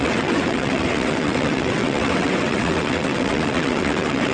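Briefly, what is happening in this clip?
Steady, even roar of an Airbus A380's four jet engines passing high overhead, heard from the ground as a broad rumble.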